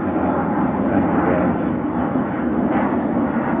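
An airplane flying overhead: a steady, fairly loud engine rumble with no rise or fall.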